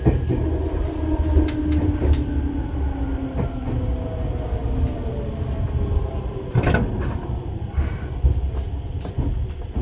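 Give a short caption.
Seibu 2000 series electric train running, heard from inside the car: a steady low rumble with repeated wheel clacks over the rails.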